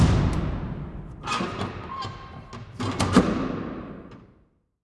Sound effects > Other
Closing large metal door-001
bunker, clang, closing, door, echoing, fortress, gate, heavy, industrial, large, metal, resonant, scraping, sealing, secure, slam, thud, vault